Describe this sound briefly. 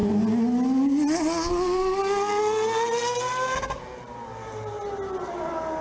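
Mazda 787B's four-rotor rotary engine racing past at close range.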